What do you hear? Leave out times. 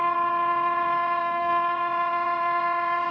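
Locomotive horn.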